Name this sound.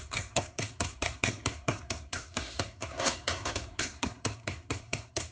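fork in bowl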